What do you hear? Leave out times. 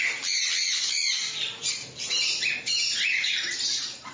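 Caged parakeets chattering.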